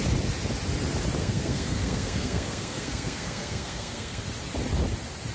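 Cyclone-force wind and heavy rain, the gusts buffeting the phone's microphone in surging low rumbles.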